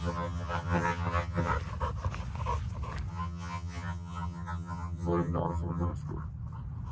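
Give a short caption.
An XL American bully dog panting close by, a quick, steady run of breaths.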